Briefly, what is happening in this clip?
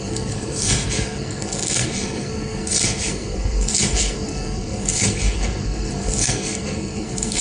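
A knife chopping green onion on a wooden cutting board.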